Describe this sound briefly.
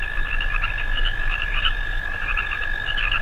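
Dusk chorus of calling animals in an open field.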